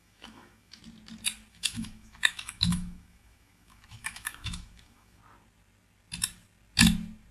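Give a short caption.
Typing on a computer keyboard: scattered keystrokes in short, irregular runs.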